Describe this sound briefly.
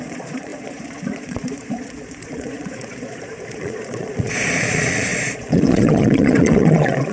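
Scuba diver breathing through a regulator underwater. Each breath is a short hiss on the inhale.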